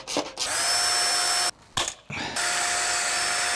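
Cordless drill running in two steady bursts of about a second each, with a high whine, drilling holes in the grille for rivets. A single sharp click falls between the bursts.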